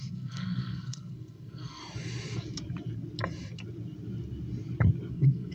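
Steady low hum heard from inside a car cabin, with soft breathy hisses close to the microphone and two short thumps about four and a half seconds in, about half a second apart.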